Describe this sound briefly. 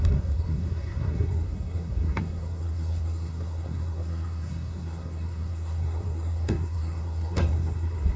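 A few sharp clicks and knocks from handling the wooden base box of a model hit-and-miss engine: a battery pressed into its holder, the box closed and set down on a glass table.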